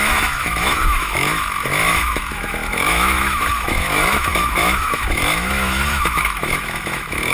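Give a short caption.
Trials motorcycle engine running at low revs, the pitch rising and falling in short blips of the throttle as the bike picks its way down a rocky section, with wind rumble on the microphone.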